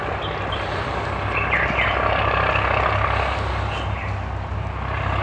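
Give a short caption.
Outdoor background noise: a steady low hum under a rushing haze that swells and fades.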